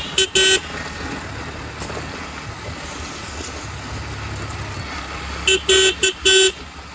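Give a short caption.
Vehicle horn beeping in short bursts.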